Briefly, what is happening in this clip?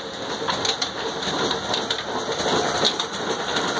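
Belt-driven stone flour mill (chakki) grinding, a dense steady rattle and hiss, with flat belts and pulleys turning from an old Ruston-type desi oil engine.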